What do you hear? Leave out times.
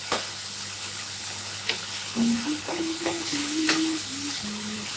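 Pieces of food slid from a plate into a frying pan of hot oil, setting off a loud sizzle all at once that slowly settles, while a wooden spatula stirs them, clicking and scraping against the pan now and then.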